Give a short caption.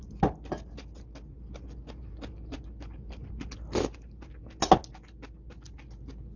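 Metal spoon clinking and scraping in a stainless steel mixing bowl of seasoned bean sprouts, and the bowl knocking against the countertop as it is moved: a scattered series of sharp clinks.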